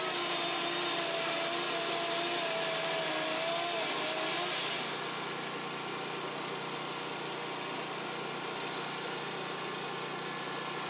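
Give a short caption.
An engine running steadily at a high, even speed together with a loud hiss.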